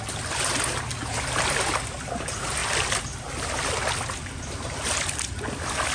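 Water splashing and sloshing in repeated surges over a steady low rumble, as of movement through floodwater.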